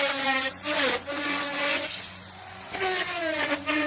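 Electric wood router cutting into wood in repeated passes. The motor's whine drops in pitch each time the bit bites into the wood, then holds steady under load, with a quieter lull about two seconds in.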